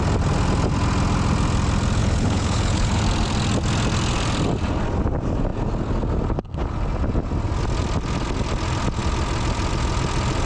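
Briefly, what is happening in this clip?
John Deere 2940's six-cylinder diesel engine idling steadily.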